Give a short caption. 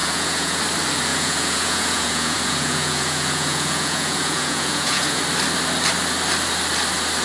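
Heavy construction machinery engines running steadily at a concrete slab pour, their low note stepping up and down several times over a constant noisy drone.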